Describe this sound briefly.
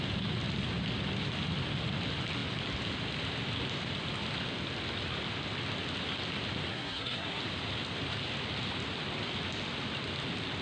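Steady rain falling, an even hiss.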